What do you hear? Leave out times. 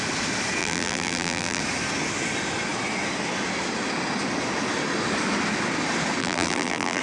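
Freight cars rolling past close by: a loud, steady rumble of steel wheels on rail with the clickety-clack of wheels over the rail joints.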